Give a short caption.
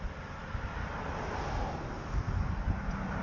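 Cars passing on a road bridge, their tyre and engine noise swelling and fading one after another.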